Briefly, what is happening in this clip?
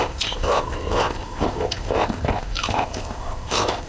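Close crunching and chewing of crisp unripe green mango dipped in chili salt: repeated sharp crunches as it is bitten and chewed.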